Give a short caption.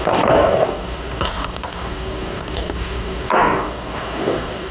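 Metal magician's cups clinking and knocking as they are set down, stacked and nested during a cups-and-balls routine: a dozen or so sharp clicks, a few of them ringing briefly.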